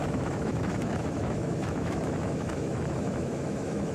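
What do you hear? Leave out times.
Small open vehicle's engine idling.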